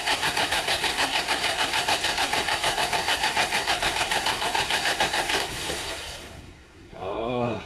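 Starter motor cranking a Mazda WL-T four-cylinder turbo diesel that does not fire, its glow plugs out for a compression test on cylinder four: a fast, even pulse of about six beats a second that stops about five and a half seconds in.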